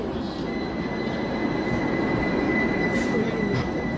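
Tram pulling in, its wheels squealing in one high steady tone from just under a second in, over a low rumble.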